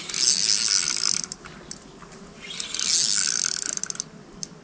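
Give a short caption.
Spinning reel whirring and clicking in three short bursts with pauses between, as a hard-pulling asp is played on the line.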